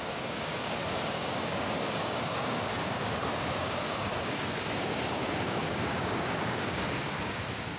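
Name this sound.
wind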